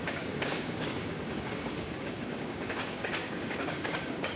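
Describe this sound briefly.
A diesel locomotive's Nathan K3L three-chime air horn sounds three blasts.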